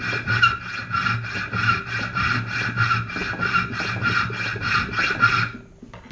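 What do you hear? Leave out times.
Hand file worked back and forth across a small metal part clamped in a bench vise.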